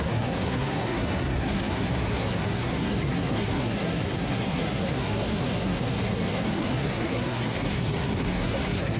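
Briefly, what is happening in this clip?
Mountain waterfall and the stream below it: a steady, unbroken rush of falling water.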